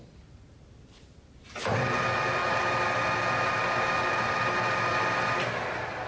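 Harrison M300 engine lathe starting up about one and a half seconds in, its spindle and geared headstock running with a steady whine. Near the end it slows and winds down.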